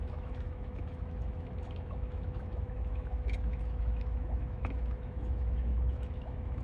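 Low outdoor background rumble with a faint steady hum, and a few light clicks as a plastic test vial and dropper bottle are handled.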